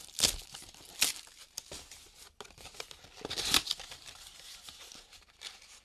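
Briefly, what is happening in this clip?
Trading-card packaging being torn and crinkled open by hand.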